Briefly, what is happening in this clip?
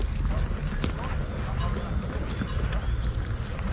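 Footsteps on a dirt path, irregular soft steps, over a steady low rumble of wind on the microphone.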